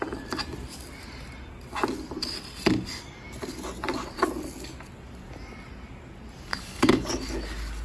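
Bamboo-backed beard brushes being handled on a wooden tabletop: an irregular series of wood-on-wood knocks and clacks as they are turned over and set down, the loudest about two and a half seconds in and near the end.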